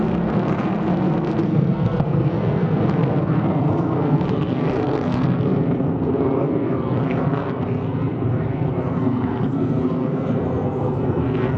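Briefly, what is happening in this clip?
F-22 Raptor fighter jet's twin F119 turbofan engines, heard loud and continuous as the jet flies overhead. A sweeping, wavering tone shifts through the noise as it passes.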